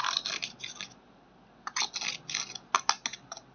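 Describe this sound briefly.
Metal-tipped tool scraping and digging into a pan of pressed highlighter powder, crumbling it: runs of quick, dry scratching strokes with an occasional sharper click.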